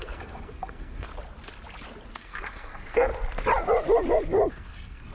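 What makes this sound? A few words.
dog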